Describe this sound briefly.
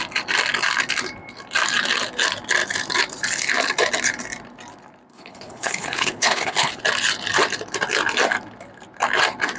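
A plastic candy wrapper of a caramel lollipop being torn open and peeled off by hand, crinkling and crackling.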